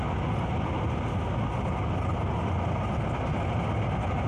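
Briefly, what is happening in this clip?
Steady running noise heard from inside a moving LRT Line 1 light-rail car: wheels on rails with a faint whine over it.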